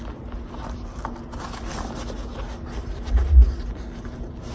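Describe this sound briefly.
Soft rustling and handling of a printed vinyl banner as it is rolled up by hand.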